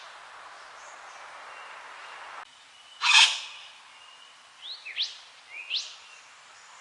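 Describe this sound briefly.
Yellow wattlebird calling: a run of quick rising whistled notes.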